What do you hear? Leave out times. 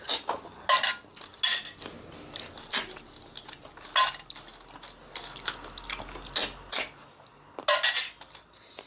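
Cooked river snails (tharoi) being sucked out of their shells by two people eating with their fingers.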